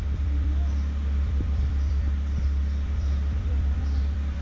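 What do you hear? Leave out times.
Steady low mechanical rumble with a constant hum, like an engine or machine running nearby, at an even level throughout, with a few faint clicks.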